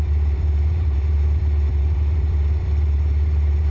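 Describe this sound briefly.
Cessna 172's piston engine and propeller in cruise, heard inside the cabin as a loud, steady low drone.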